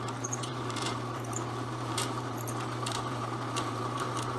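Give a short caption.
Drill press running, its 11/64-inch bit drilling through two taped-together sheets of acrylic: a steady motor hum with scattered light clicks as the plastic chips come off.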